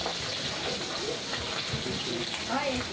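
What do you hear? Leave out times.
Danggit (rabbitfish) frying in hot oil in a pan: a steady sizzle.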